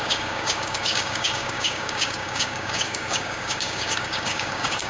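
Horse trotting on a longe line in a sand arena, with light, regular beats at each stride, about three a second.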